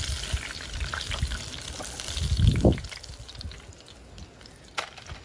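Hot frying oil in a cast iron skillet bubbling and dripping as a fried chicken leg is lifted out with tongs. The noise dies down after about three seconds, and there is a single click about five seconds in.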